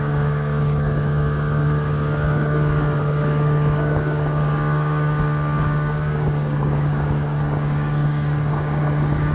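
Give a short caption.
Speedboat engine running steadily at cruising speed, a constant drone, with wind buffeting the microphone.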